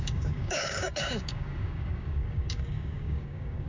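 Steady low rumble of a car cabin. About a second in, a short breathy vocal sound breaks through it.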